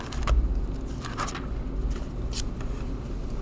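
Bible pages being turned: a few short, crisp paper rustles.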